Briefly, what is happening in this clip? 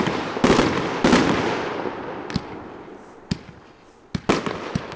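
Fireworks going off in rapid succession.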